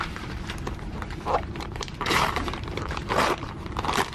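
Shiny metallic wrapping paper crinkling and rustling in several separate bursts as a present is unwrapped by hand.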